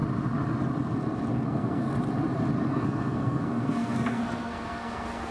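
Wood-pellet smoker running, a steady low hum from its fan with a faint steady tone through it, easing a little about three and a half seconds in.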